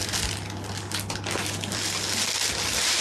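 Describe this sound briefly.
Plastic garment bags crinkling and rustling as they are handled and unwrapped, in irregular bursts with a few sharper crackles, over a faint steady low hum.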